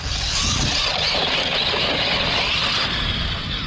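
A small brushed electric RC truck, the Traxxas 1/16 Slash, driving through tall dry grass. A loud, steady rustling hiss of grass brushing against the truck covers its running motor.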